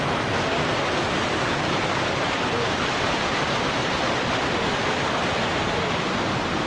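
Waterfall rushing: a loud, steady wash of falling water.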